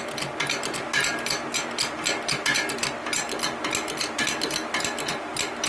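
Harbor Freight 20-ton hydraulic shop press being pumped against a transmission mainshaft: a run of sharp metallic clicks and clinks, several a second.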